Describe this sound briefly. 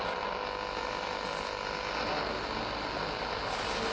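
AM receiver tuned across the medium-wave band between stations, giving a steady buzzing hum with static.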